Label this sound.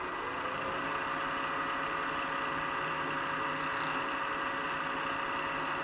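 milling machine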